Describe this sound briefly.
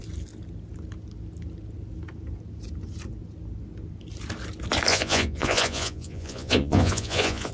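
Glossy slime mixed with clay being squeezed, stretched and folded by hand, giving irregular crackles, clicks and sticky pops. The sounds come in busy flurries with quieter, sparser stretches between them.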